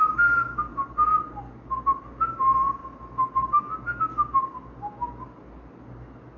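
A man whistling a short tune through pursed lips, the notes stepping up and down, stopping about five and a half seconds in.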